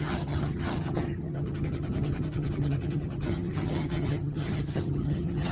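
Pencil scratching faintly on sketchbook paper shaded with vine charcoal, in quick short strokes as it draws wood-grain knots.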